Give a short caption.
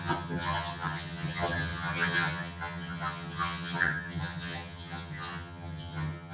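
Bathwater sloshing and splashing in a full tub as a person moves about in it, in irregular bursts with quieter stretches, over a steady low hum.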